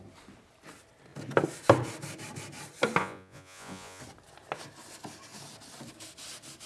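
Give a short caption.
Wooden shelves being handled in a wooden cabinet.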